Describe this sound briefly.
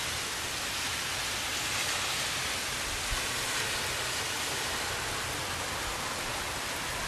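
Steady rain coming down hard, a dense, even hiss with no break.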